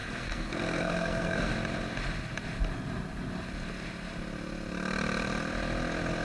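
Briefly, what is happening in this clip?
Yamaha YZ250F's 250 cc four-stroke single-cylinder engine under way, heard from the rider's seat.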